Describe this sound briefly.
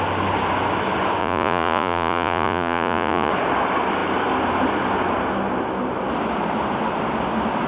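A Lockheed C-130 Hercules' four turboprop engines and propellers running as it moves along the runway.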